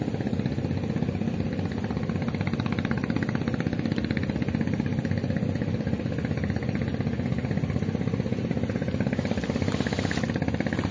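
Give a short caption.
A small engine running steadily.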